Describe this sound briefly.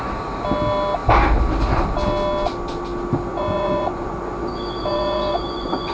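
Cab sound of a Škoda 30Tr SOR trolleybus slowing and standing at a stop.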